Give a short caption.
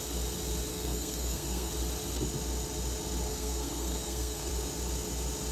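Small Faulhaber geared DC motor running steadily under Arduino control, heard as a faint, high, hiss-like whine over a low hum.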